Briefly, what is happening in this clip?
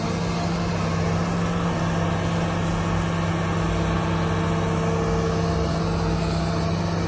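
Hitachi hydraulic excavator's diesel engine running steadily under load while it digs and swings through mud.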